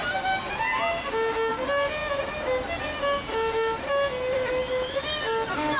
Millstream, Salisbury, UK - 010 Busker, birds, passersby
10 January 2017